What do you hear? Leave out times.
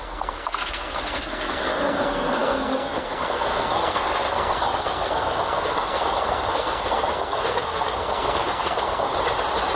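An express passenger train hauled by a WAP-7 electric locomotive passes at speed.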